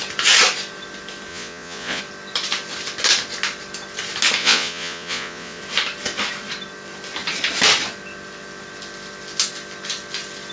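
Plastic seasoning packet crinkled and torn open by hand: irregular rustles and crackles, the sharpest about seven and a half seconds in, over a faint steady hum.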